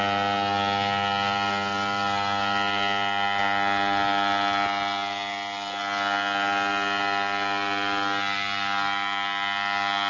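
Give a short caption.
XU1 paint sprayer running steadily while spraying paint onto fence panels.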